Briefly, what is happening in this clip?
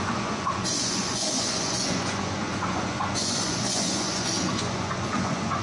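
Automatic vertical form-fill-seal pouch packing machine running.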